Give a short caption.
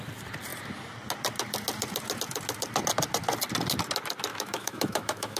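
Hand tool scraping and raking old mortar pointing out of a brick joint above lead step flashing.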